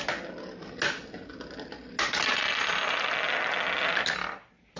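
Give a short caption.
Two Beyblade spinning tops clashing in a shallow metal pan.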